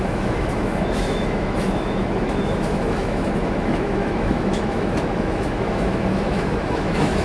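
Hong Kong double-decker electric tram moving slowly along its street track, heard from on board: a steady rumble and rattle with a few faint clicks.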